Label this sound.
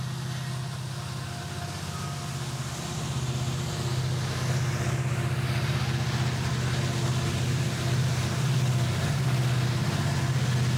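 diesel locomotive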